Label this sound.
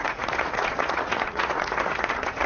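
applause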